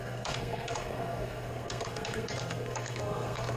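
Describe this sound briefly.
Typing on a computer keyboard: key clicks in short bursts with pauses between them, over a steady low hum.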